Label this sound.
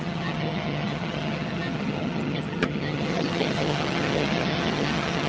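car engine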